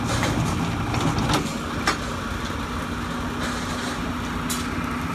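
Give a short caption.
Electric rebar bending machine running with a steady motor hum, and a few sharp metallic clicks.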